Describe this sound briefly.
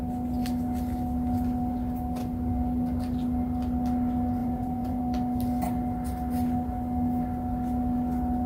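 A steady, single-pitched hum that holds unchanged throughout, with a few faint clicks and rustles from a watch strap being handled and buckled onto a wrist.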